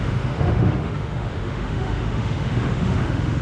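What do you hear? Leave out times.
Busy street traffic at night: motorbikes and cars running past, with people's voices in the background.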